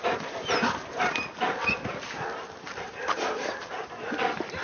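Dogs barking and whining on and off.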